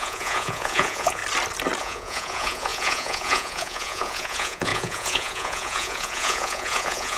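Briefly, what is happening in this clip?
Wallpaper paste being stirred into cold water in a bowl with an old screwdriver: the thin mix swishes and sloshes steadily, with many light ticks.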